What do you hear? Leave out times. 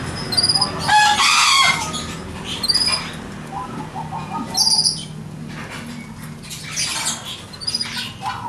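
Wing flapping, rustling and scuffling of a young barred plaintive cuckoo in a bamboo cage as it catches and eats crickets.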